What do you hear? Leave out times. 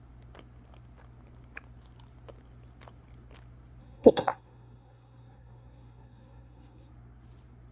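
Scattered crisp crunching clicks over a steady low hum.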